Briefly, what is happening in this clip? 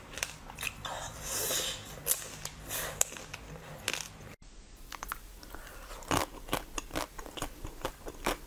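Close-miked biting and chewing of frozen, chocolate-coated ice pieces: many sharp crunches and cracks.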